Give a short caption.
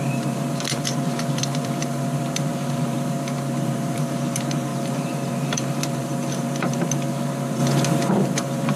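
Electric boat motor humming steadily, with a few clicks, knocks and short rustling bursts from handling gear on the boat.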